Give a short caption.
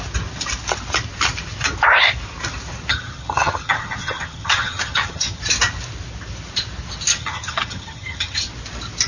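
Young African grey parrots clambering about a wire cage, their beaks and feet clinking and tapping on the metal bars in scattered, irregular clicks.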